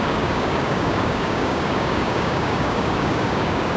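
Steady, even rush of a fast, shallow river running over rocky riffles close to the microphone.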